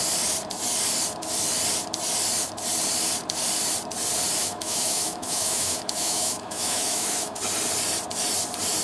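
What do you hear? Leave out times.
0.3 mm airbrush (GSI Creos Procon Boy) spraying thinned gloss clear coat at about 20 PSI, a steady hiss broken by brief stops as the trigger is let off and pressed again.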